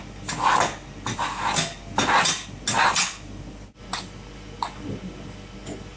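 Short brushing strokes, about two a second, as a tuft of hair is brushed flat against a steel-tined hair holding plate. About three and a half seconds in they give way to quieter scraping and a few light clicks as glue is spread over the hair with a flexible scraper.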